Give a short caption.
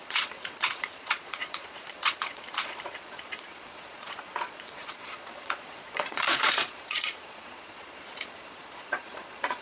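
Scattered light clicks and taps of hands working with a hot glue gun and a wooden mousetrap.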